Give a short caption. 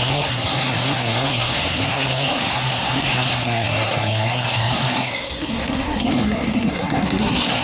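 Two-stroke chainsaw running at high revs while cutting through a large log. The engine's pitch sags and recovers as the chain bites into the wood.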